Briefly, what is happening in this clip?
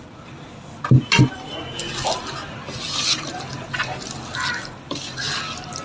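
Soft rustling and squishing as a plastic spoon turns fresh fenugreek leaves into yogurt-coated raw mutton in a plastic bowl.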